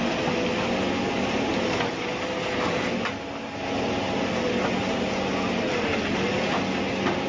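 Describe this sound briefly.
Ponsse Ergo forestry harvester running, its diesel engine and hydraulics giving a steady hum with a whine that wavers in pitch as the harvester head works a felled log.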